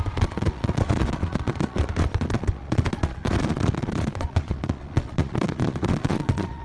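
Fireworks display: a rapid, unbroken barrage of bangs and crackling.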